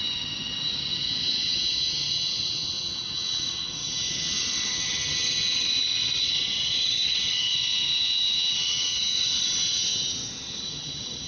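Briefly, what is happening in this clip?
Helimax Black Hawk RC scale helicopter in flight: a high-pitched whine of several steady tones that swells and fades several times as the model passes nearer and farther.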